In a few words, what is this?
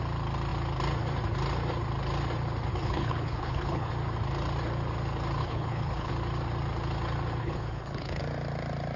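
snow blower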